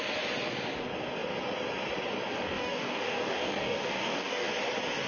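Ground fountain fireworks (flower pots) spraying sparks, a loud, steady hissing rush.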